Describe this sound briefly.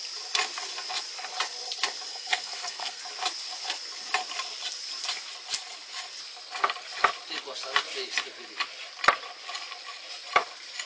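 Food sizzling as it fries in a pan while it is stirred, with the spoon scraping and knocking against the pan.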